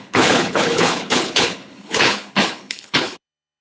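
Bare hand chopping down on a whole watermelon over and over, about nine sharp blows in three and a half seconds, each with a short ringing tail.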